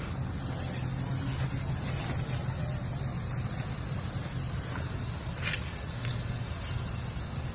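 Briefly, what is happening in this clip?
Steady, high-pitched insect chorus.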